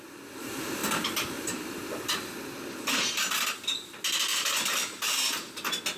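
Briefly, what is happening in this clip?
Caterpillar tracked excavator backing down the steel ramps of a lowboy trailer: its diesel engine runs steadily while the steel tracks clank and knock against the ramps and trailer deck, again and again at irregular intervals.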